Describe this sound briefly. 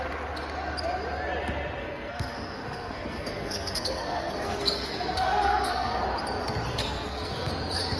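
A basketball being dribbled on a hard tiled floor during a pickup game, its bounces sounding as a string of sharp knocks, with players and onlookers talking in the background.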